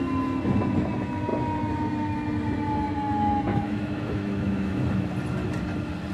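JR Kyushu 305 series electric train heard from inside a motor car while braking, its VVVF inverter and permanent-magnet traction motors whining in several tones that slowly fall in pitch as it slows. The whine cuts off about four seconds in, leaving a steady hum and the rumble of the car rolling on the track.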